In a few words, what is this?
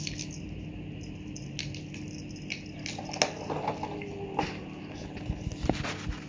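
collar tag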